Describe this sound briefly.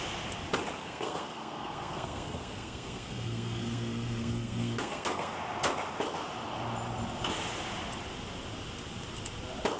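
Pistol shots on an indoor range, including a ParaOrdnance P-10 subcompact .45, about two dozen sharp reports at irregular intervals, each echoing briefly off the concrete.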